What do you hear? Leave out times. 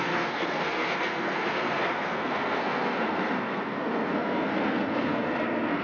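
A formation of Frecce Tricolori Aermacchi MB-339 jet trainers flying past, their jet engines making a steady, loud noise.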